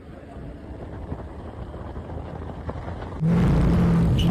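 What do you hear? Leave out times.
Lamborghini Aventador S V12 with a Balboni exhaust, accelerating hard.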